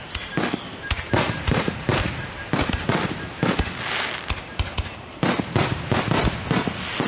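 Aerial fireworks bursting: many sharp bangs in quick, irregular succession, some overlapping, with crackling hiss between them.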